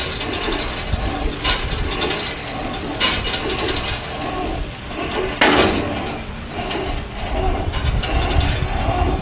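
Outdoor park fitness machine knocking as it is worked, a sharp clack roughly every second and a half, the loudest one about five and a half seconds in.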